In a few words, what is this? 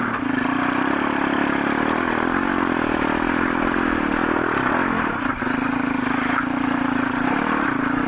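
motorcycle engine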